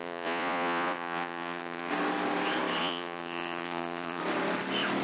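Engines of speedway race cars running hard around a dirt oval, a steady drone of several engine notes.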